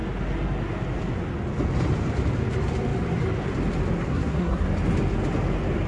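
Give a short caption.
Scania K280UB city bus on compressed natural gas, heard from inside the passenger cabin.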